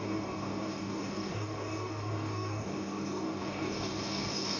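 Tormach PCNC 1100 CNC mill cutting a metal bracket with an end mill under flood coolant: a steady machine hum with cutting noise. The hum's pitch shifts for a moment in the middle, and a higher cutting hiss grows louder near the end.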